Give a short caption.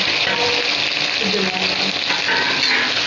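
Sliced onions sizzling in hot mustard oil in a kadhai, a steady frying hiss, while a spatula stirs them.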